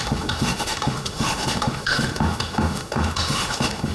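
A palette knife scraping and tapping paint on a wooden palette, making an irregular run of light clicks and scrapes, several a second.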